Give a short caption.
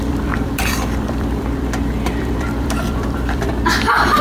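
Pot of spaghetti at a boil on the stove, under a steady low hum.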